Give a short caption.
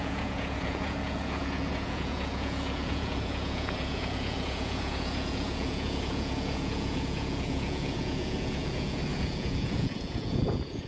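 MAZ truck's diesel engine running steadily to drive the HMF 2120 loader crane's hydraulics during unloading.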